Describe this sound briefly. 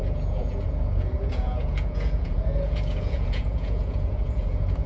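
A steady low rumble with scattered light clicks and ticks.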